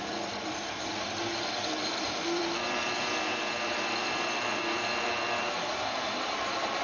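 Steady mechanical running noise of a crash-test vehicle on its run-up track toward the barrier, with a faint high whine between about two and a half and five and a half seconds in.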